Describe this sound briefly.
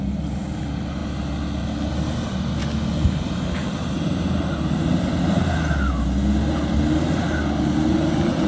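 Off-road vehicle's engine running steadily under load on a dirt climb, growing gradually louder.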